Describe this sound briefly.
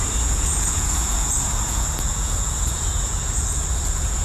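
Steady chorus of insects in woodland, a continuous high-pitched drone of several thin tones layered together, over a faint low rumble.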